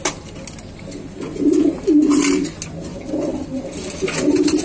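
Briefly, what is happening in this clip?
Domestic pigeons cooing over and over in low, rolling phrases, with a few sharp clicks in between.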